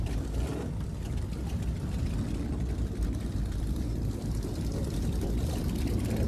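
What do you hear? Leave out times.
Motorcycle engine idling, a steady low rumble.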